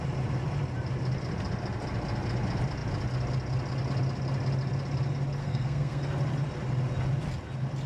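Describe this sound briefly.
AEC 9.6-litre six-cylinder diesel engine of an RT double-decker bus running as the bus drives along, heard from the cab.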